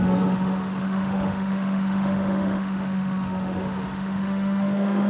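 Triumph Speed Triple 1050's inline three-cylinder engine running at a steady cruise at high motorway speed, its note holding level and rising slightly near the end, under a constant rush of wind and road noise.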